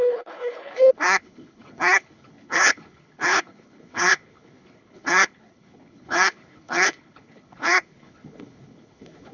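A pigeon's coo ends about half a second in, then a duck quacks nine times in a steady series, roughly one quack every second.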